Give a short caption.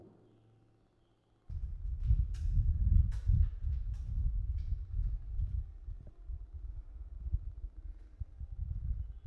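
A loud, uneven low rumble on a handheld camera's microphone as it is carried while walking.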